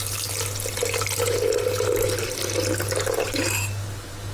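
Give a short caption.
A spoon scraping and knocking against the inside of a blender jar, clicking and clinking irregularly as thick chili and tempoyak paste is scraped out into a stainless steel saucepan.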